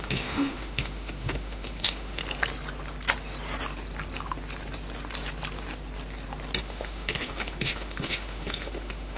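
Close-up eating sounds of chow mein noodles: many short slurps, smacks and chews, with forks clinking and scraping on plates.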